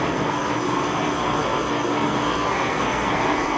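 Small handheld gas torch burning with a steady hiss of flame, heating heat-shrink tubing wire labels to shrink them; the flame cuts off abruptly at the end.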